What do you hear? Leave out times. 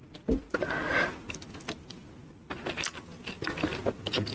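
Close-miked chewing of a mouthful of rice with fried anchovies and peanut tempeh: wet mouth clicks and smacks with crisp crunches.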